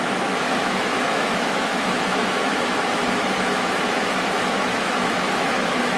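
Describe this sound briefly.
Hobart HBA2G double rack gas oven running a bake cycle.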